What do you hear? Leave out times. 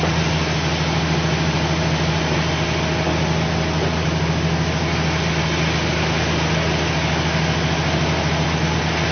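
Sawmill engine running steadily at a constant speed, a steady low hum with no change in pitch.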